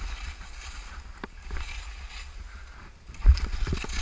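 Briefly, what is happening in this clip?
Skis scraping and skidding on firm snow during a fast downhill run, with wind rumbling on the microphone throughout.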